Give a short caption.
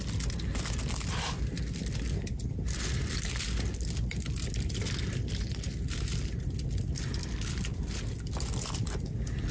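Aluminium foil crinkling and rustling in irregular short crackles as a raw whole chicken is handled and cut on it, over a steady low rumble.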